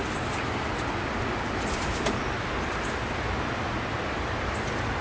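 Steady wind noise buffeting the microphone, with rustling foliage and a few faint, short, high bird chirps.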